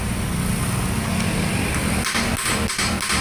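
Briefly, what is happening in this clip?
Crankshaft pulley bolt being worked loose with a hand wrench.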